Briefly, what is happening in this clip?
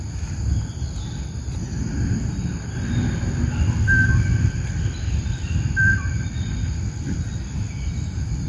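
Outdoor woodland ambience: a steady high insect drone over a low rumble.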